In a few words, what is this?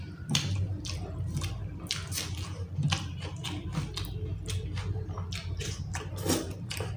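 eating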